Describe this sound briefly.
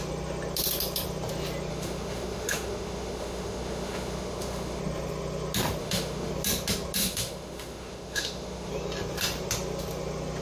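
Scattered sharp metallic clicks and clinks of a wrench and socket on the engine as bolts are torqued to 29 foot-pounds, heard singly or in quick twos and threes over a steady low hum.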